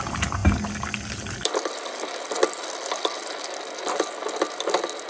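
A wooden spoon stirring a wet beef curry in a clay pot: the liquid squelches and sloshes, with scattered small clicks and pops from the spoon and the simmering juices. About one and a half seconds in, the sound suddenly turns thinner as the low end drops away.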